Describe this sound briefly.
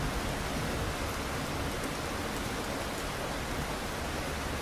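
Steady heavy rainfall during a thunderstorm.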